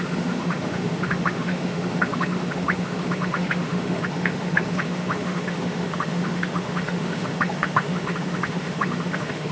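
Aquarium filter running faintly: a low steady hum under irregular small water drips and bubble pops, several a second.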